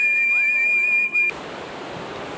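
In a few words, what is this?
noise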